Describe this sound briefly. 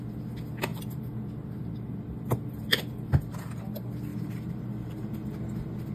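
Kitchen handling noises while sauce is squeezed from a plastic squeeze bottle onto bread: a few sharp clicks and knocks.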